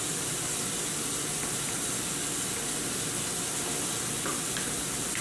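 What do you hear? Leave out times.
Kitchen tap running into a stainless-steel sink as coffee grinder parts are rinsed.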